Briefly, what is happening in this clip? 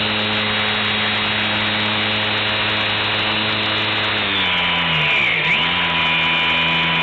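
Electric motor and propeller of a Super Cub LP radio-controlled model plane, heard from a camera on board.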